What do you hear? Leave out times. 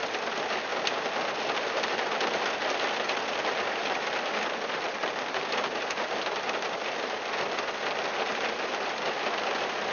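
Steady rain falling on a car, heard from inside the cabin, with individual drops ticking on the windshield glass.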